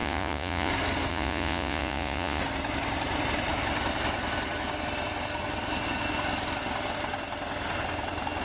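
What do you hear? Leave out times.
Hastings diesel-electric multiple unit's diesel engine running hard as the train pulls away, a clattering, knocking engine note over a heavy rumble.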